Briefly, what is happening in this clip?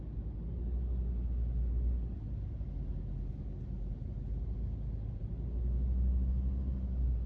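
Car engine and tyres on a wet road rumbling low inside the cabin, swelling and easing a few times as the car moves in slow city traffic.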